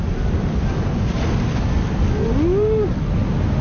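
Heavy surf breaking on a rocky shore, with wind rumbling on the microphone.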